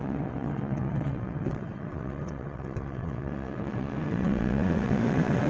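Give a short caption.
A car's engine and tyre noise heard from inside the moving car, a steady rumble with the engine note slowly rising and falling.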